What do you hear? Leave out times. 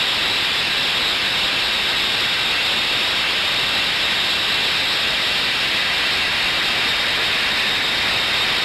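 Water churning in an ultrasonic tank under ultrasonic power, making a steady hiss.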